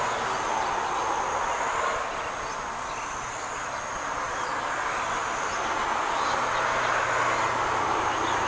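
Wetland ambience: an insect's thin, high trill over a steady background hiss.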